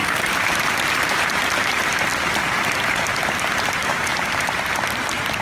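Audience applauding: a dense, steady clatter of many hands clapping, easing slightly toward the end.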